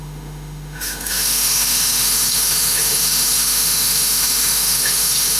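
Chrome turn-type hot water pillar tap on a bathroom basin turned on: about half a second in, running water starts with a rising hiss and then pours steadily into the basin.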